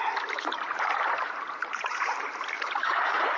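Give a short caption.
Water splashing and gurgling along the hull of an inflatable kayak as it moves through the water, with many small clicks.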